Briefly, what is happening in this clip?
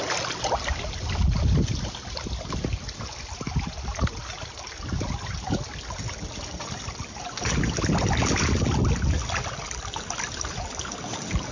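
Pool water splashing and sloshing right at the lens as a golden retriever paddles through it.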